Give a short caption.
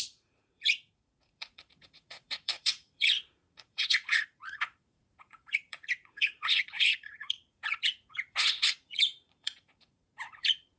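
A budgerigar warbling and chattering in short chirps and clicks.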